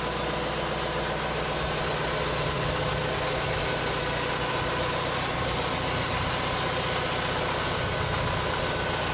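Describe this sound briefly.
Farmall 100 tractor's four-cylinder gasoline engine idling steadily.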